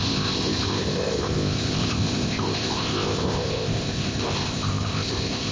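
Deathgrind recording playing at full intensity: heavily distorted guitars and bass with fast drums in a dense wall of sound, and deep guttural vocals that rise and fall in pitch.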